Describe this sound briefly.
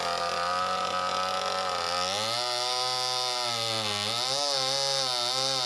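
Stihl 070 two-stroke chainsaw cutting through mango wood, its engine pitch wavering up and down under load.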